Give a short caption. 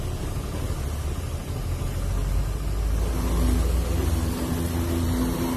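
Pressure washer running, its water jet hissing against a car's side step and lower body panels over a steady machine hum.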